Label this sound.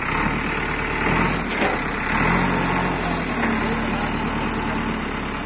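backhoe engine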